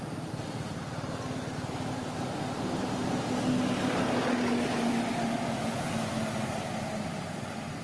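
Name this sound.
engine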